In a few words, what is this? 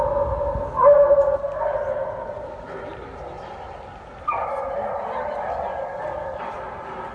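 dog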